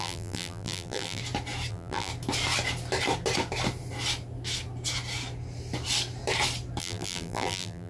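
A spoon scraping and clicking irregularly against a tub and dish as sour cream is scooped out, over a steady low hum.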